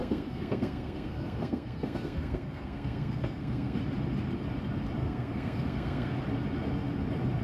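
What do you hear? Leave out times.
Pakistan Railways Millat Express passenger train running along the track: steady wheel-on-rail running noise with occasional sharp clacks as the wheels cross rail joints.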